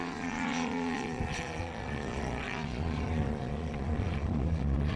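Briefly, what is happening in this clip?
Radio-controlled model Yak aerobatic plane's engine and propeller buzzing overhead, its pitch and loudness rising and falling through the manoeuvres.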